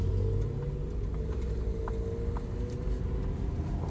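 Low, steady rumble inside a Tesla Model S Plaid's cabin as the car rolls slowly at walking pace, with a faint whine rising slightly as it gathers speed.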